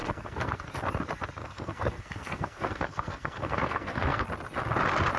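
Wind and road noise of a vehicle travelling along a road, picked up by a phone held out of the open side window: a fluctuating rush with gusty buffeting.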